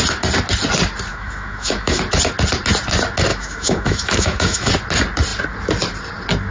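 A tarot deck being shuffled by hand: a quick, irregular run of soft card flicks that stops near the end.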